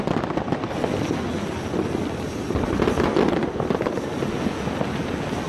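Aerial fireworks display: many shells bursting in quick succession, a rapid run of bangs and pops over a steady rumble, thickest about half a second in, around two and a half to three and a half seconds in, and again near the end.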